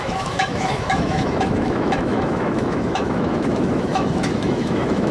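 Marching band drumline clicking sticks to keep a steady marching tempo, about three sharp clicks a second, over a steady rush of wind on the microphone.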